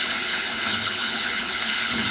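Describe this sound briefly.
BR Standard 8P Pacific 71000 Duke of Gloucester hissing steadily with escaping steam as it creeps slowly forward.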